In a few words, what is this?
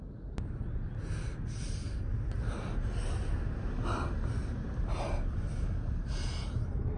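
breathing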